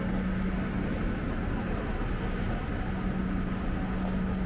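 Steady urban background noise with a continuous low hum under it.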